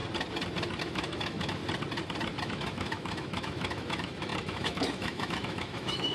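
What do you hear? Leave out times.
John Deere Model A's two-cylinder engine popping steadily under load while pulling a weight-transfer sled, a fast, even chain of exhaust pulses.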